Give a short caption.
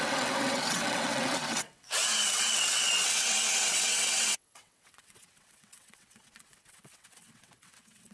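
A twist drill in a machine spindle boring through metal, with the steady motor tone and cutting noise of the drill, heard in several stretches broken by abrupt cuts. Between them, a long quieter stretch holds only light clicks and knocks of a metal part being handled in a vise.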